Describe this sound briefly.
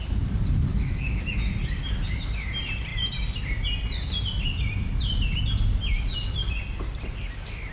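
Bird-like chirping.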